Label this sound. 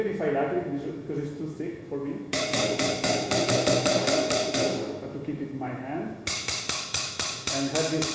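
metal disc on drum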